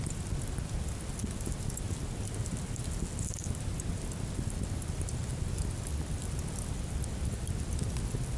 Soundscapes > Nature
Campfire RockyMountains 03
Field recording of a dying campfire's embers with wind, plane, and vehicle noises in the background.
burning, crackle, fire